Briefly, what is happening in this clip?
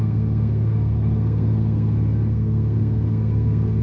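Cessna 172's four-cylinder piston engine and propeller droning steadily in cruise, heard inside the cabin as a deep, even hum.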